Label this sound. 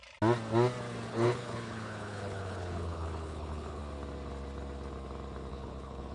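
brush cutter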